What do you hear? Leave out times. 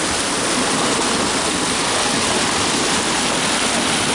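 Water rushing and splashing through a turning Archimedes screw hydro turbine and pouring over the concrete weir beside it: a steady, loud rush of water that holds even throughout.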